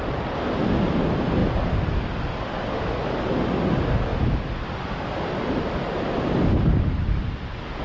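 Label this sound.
ocean waves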